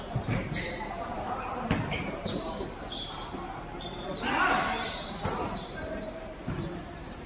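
A futsal ball being kicked and bouncing on a tiled court: a scattering of sharp thuds over a few seconds, among players' shouts in a large hall.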